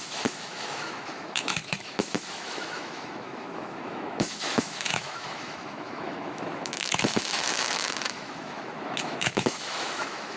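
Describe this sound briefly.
Fireworks display: aerial shells bursting in quick, irregular clusters of sharp bangs, with a steady crackling hiss between them.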